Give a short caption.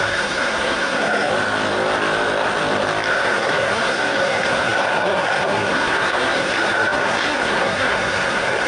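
Hypervolt percussion massage gun running steadily, its head pressed into the muscles of the back.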